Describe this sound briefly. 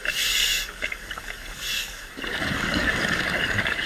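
Scuba diver breathing through a regulator underwater, in a slow even rhythm.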